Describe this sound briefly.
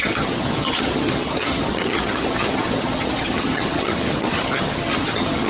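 A person chewing a mouthful of roasted lemon-pepper chicken sandwich: faint, irregular wet clicks and smacks of the mouth.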